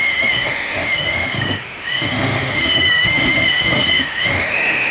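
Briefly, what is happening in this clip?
Electric hand mixer beating a thick cream cheese, cheese and shredded brisket filling: the motor's whine wavers in pitch under the load.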